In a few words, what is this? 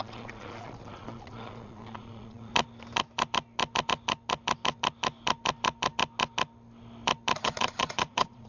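airsoft gun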